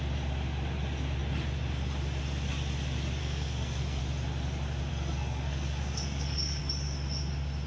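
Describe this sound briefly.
A moving train heard from on board.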